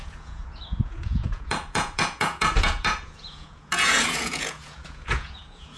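Steel brick trowel tapping a freshly laid brick down into its mortar bed: a quick run of about eight sharp taps, followed a second later by a short scrape as the trowel works the brick's edge, and a few lone knocks.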